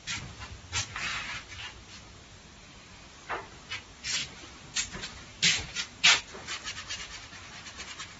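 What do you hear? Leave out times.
Oil paint being rubbed and scraped over unstretched canvas by hand and brush.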